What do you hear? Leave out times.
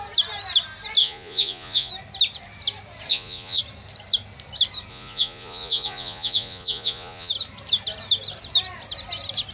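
Baby chicks peeping nonstop.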